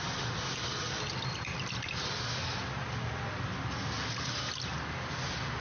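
Water dripping from a tilted metal bowl into a metal baking tray: a few scattered drips and taps, over a steady low hum.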